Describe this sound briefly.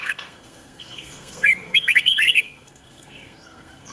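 Red-whiskered bulbul singing.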